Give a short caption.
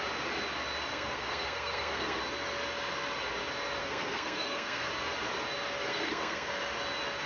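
Mondial Cyclo 2-in-1 stick vacuum cleaner switched on.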